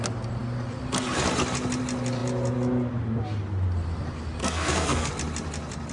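An engine running steadily, with two louder, noisier surges, about a second in and again near five seconds.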